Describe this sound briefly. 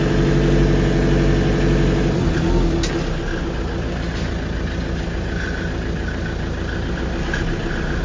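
2005 Ford Transit's diesel engine running smoothly as the van drives, heard from inside the cab.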